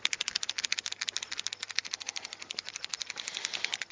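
Queen-marking paint pen being shaken, the mixing ball rattling inside in rapid, even clicks to stir the paint before marking a queen bee.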